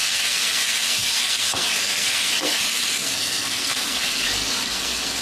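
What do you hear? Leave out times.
Diced raw lamb sizzling in hot oil in a non-stick wok over high heat as it is seared. A wooden spatula stirs it, with a few short knocks and scrapes against the pan.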